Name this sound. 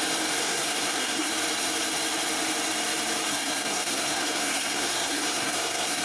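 wood lathe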